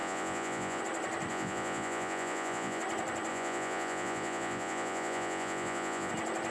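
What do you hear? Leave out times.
Milling machine end mill cutting a keyway into a steel Tecumseh crankshaft, taking a 0.030-inch pass under power table feed. The cutting noise is loud and steady.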